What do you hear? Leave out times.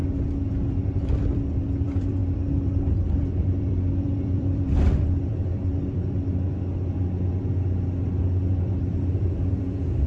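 Caterpillar 320C excavator's six-cylinder diesel engine running steadily under hydraulic load, heard from the operator's cab.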